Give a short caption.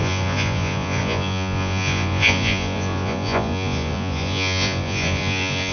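A screwdriver clicking against a screw in a small outboard motor's lower-unit gearcase: three short clicks.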